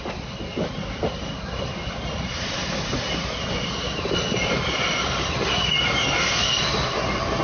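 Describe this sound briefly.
Norfolk & Western 611, a J-class 4-8-4 steam locomotive, drawing closer and passing directly underneath, growing steadily louder.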